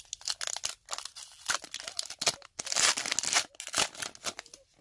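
Foil trading-card pack wrapper crinkling and being torn open by hand, with the loudest tearing about three seconds in.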